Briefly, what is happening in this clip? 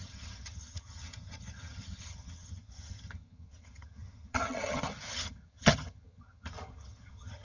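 Long thin wooden rolling pin working flatbread dough on a wooden board: soft rubbing with irregular light wooden knocks and clicks, and a few louder scuffs.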